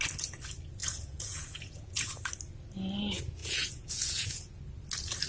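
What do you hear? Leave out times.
Hand squishing raw shrimp in a plastic bowl, working a wet crushed-garlic spice paste into them: irregular wet squelches and small clicks.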